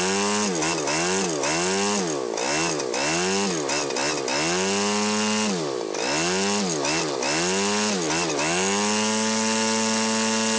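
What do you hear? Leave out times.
ASP Magnum SC 180 two-stroke model-aircraft engine, converted to run on petrol, turning a propeller and being revved up and down over and over. It holds high revs briefly.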